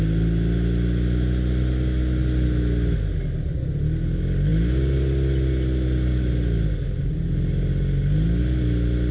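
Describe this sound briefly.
Snowmobile engine running under way, its pitch rising and falling over and over as the throttle is opened and eased.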